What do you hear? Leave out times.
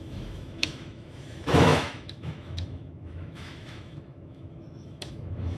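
Scattered clicks and light knocks of handling.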